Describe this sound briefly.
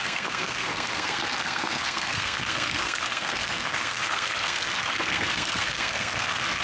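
Batter-coated chicken gizzards deep-frying in a large pan of hot oil.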